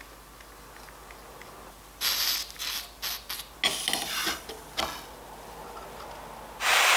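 A few short clicks and scrapes as a copper pipe and its flux-coated fitting are handled and pushed together. Near the end, a gas soldering torch is lit and starts a loud, steady hiss.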